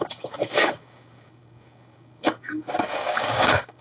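Hands handling a cardboard collectibles box on a table: a few light taps and clicks, a quiet pause, then about a second of scraping as the box is slid across paper, ending in a sharp knock just before the end.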